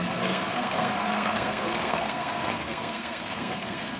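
London Transport six-wheel trolleybus moving off slowly under its overhead wires: a steady rushing noise with a faint, even electric hum.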